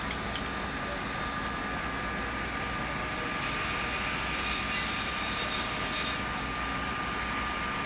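Fire engine's motor running steadily, with a constant high whine over a low drone. A brief hiss comes in about four and a half seconds in.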